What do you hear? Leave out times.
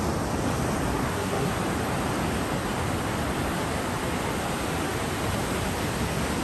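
Ocean surf breaking and washing over a rocky shore in a steady rush, with wind buffeting the microphone.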